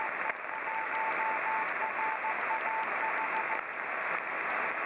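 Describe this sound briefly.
Morse code from the VO-52 amateur radio satellite's Dutch transponder beacon on 145.860 MHz, heard through a Yaesu FT-817 in CW mode. It is a single keyed tone of dots and dashes over steady, narrow-band receiver hiss.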